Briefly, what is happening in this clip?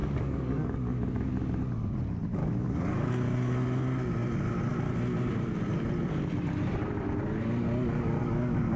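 Polaris Switchback Assault 850 snowmobile's two-stroke twin engine running while riding.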